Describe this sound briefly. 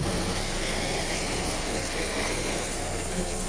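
Heavy rain falling steadily on wet pavement, a dense, even hiss.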